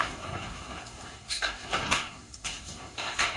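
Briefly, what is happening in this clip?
Metal clanks and rattles of steel wheel dollies being handled and set against a truck's tyres: a string of separate knocks.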